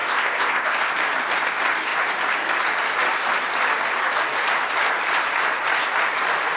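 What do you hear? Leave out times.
Large audience giving a standing ovation.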